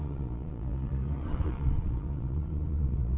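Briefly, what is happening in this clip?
Car engine and road noise heard from inside the cabin: a low idling rumble.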